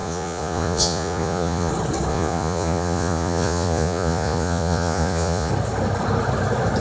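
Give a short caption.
A fire engine's engine running at a steady idle, a low continuous rumble.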